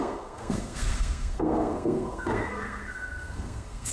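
A sharp click, then a thud about one and a half seconds in, followed by a short squeaky creak: someone moving through an empty room with bare wood floors.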